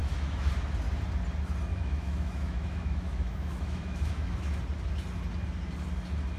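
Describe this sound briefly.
BNSF double-stack intermodal freight train rolling past, a steady deep rumble with wheel clatter.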